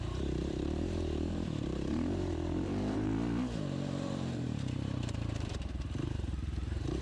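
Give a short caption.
Enduro motorcycle engine ridden hard, its pitch climbing and dropping again and again as the throttle is opened and shut.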